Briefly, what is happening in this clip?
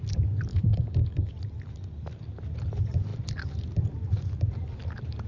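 Close-up eating of soft, ripe jackfruit bulbs.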